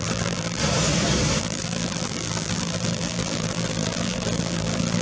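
Steady background rumble with hiss, unchanging in level, with no distinct events.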